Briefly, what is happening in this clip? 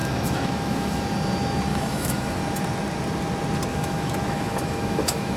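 Steady noise inside an Airbus A321 cockpit while it taxis: the engines at idle and the ventilation running, with a faint steady tone and a few light clicks.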